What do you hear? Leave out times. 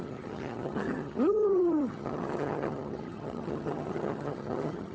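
Wind buffeting the camera microphone while riding a Honda scooter on the road, with the scooter's engine and tyre noise underneath.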